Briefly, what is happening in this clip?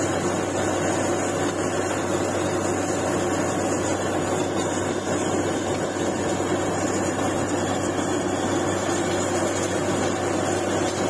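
Truck-mounted borewell drilling rig running steadily under load, its diesel engine and air compressor working as it drills and blows water and cuttings up out of the bore.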